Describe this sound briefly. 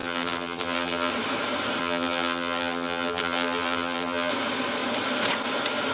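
Hcalory TB2S 8 kW portable diesel air heater running.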